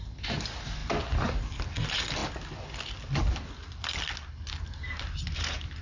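Handling noise from the phone filming: irregular rustles and scrapes as the phone is moved about and brushed against, in short bursts, the loudest a little past one and a half seconds in.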